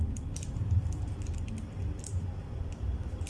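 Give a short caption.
Pencil tracing over tracing paper: faint, irregular scratches and light ticks of the point on the paper, with a low steady hum underneath.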